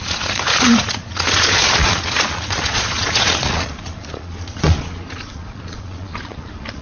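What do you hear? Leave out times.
A child eating a hamburger.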